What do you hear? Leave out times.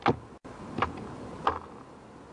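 Sharp taps on a wooden bird table as a magpie pecks at mealworms: about seven single knocks at irregular intervals, over a steady background hiss.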